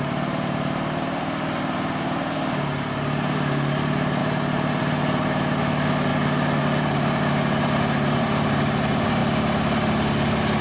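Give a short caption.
Scania R580's V8 diesel engine pulling a heavy excavator-bucket load, growing steadily louder as the truck comes closer.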